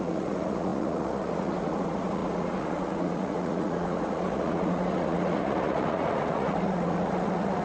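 Heavy mining dump truck's diesel engine running steadily, a constant low hum with a slight swell in loudness partway through.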